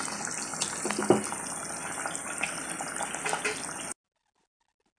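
Okra-and-meat curry (bhindi gosht) simmering in an aluminium pot: a steady bubbling hiss with small pops as the gravy boils so the meat and okra soften. It cuts off suddenly a little after four seconds.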